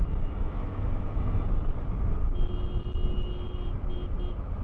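Wind rushing over the microphone and a motorbike engine running during the ride. About two and a half seconds in, a vehicle horn sounds steadily for over a second, then gives two short toots near the end.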